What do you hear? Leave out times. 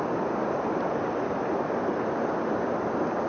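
Steady rush of river current running over rocks and shallow riffles.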